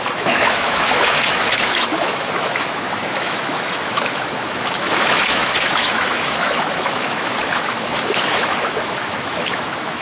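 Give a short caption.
Small waves lapping on a stony lakeshore: a steady wash of water with a few brief splashes here and there.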